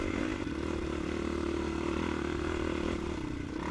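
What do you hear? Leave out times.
Dirt bike engine running and rising and falling with the throttle, close up from the rider's own bike, with clatter from riding over a rough dirt track.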